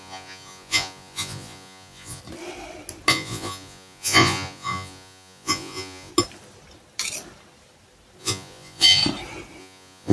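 Metal fork and knife clinking and scraping against a ceramic plate while cutting food: a dozen or so scattered short clicks and scrapes, the loudest a little after eight and a half seconds in and again near the end.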